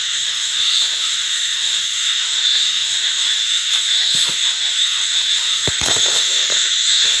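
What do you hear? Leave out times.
A steady, high-pitched chorus of calling night animals, likely frogs.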